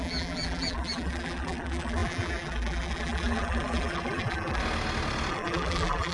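Engine of a large Mercedes-Benz Sprinter van running steadily while the van is maneuvered into place.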